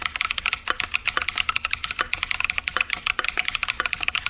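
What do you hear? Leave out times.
Steady, fast typing on a mechanical keyboard fitted with Akko CS Lavender Purple tactile switches.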